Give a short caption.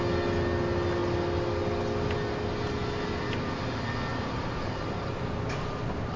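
Background score: a low sustained chord, struck just before, fading slowly.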